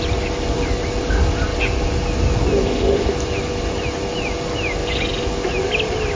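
Wild birds calling: a scatter of short, high, falling chirps, thickest in the second half, with a few lower calls about two and a half and five and a half seconds in, over a low background rumble.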